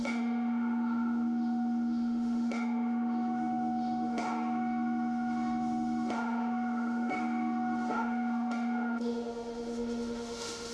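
Metal bells struck about eight times at uneven intervals, each strike ringing on over a steady low ringing tone; the set of tones changes about nine seconds in.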